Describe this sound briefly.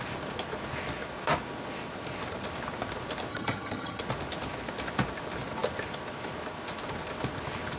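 Steady touch-typing on a slim non-mechanical desktop keyboard: a quick patter of soft key clicks, quiet but with a tactile feel.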